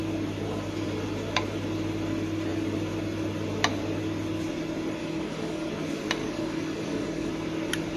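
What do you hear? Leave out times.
Steady mechanical hum of café equipment.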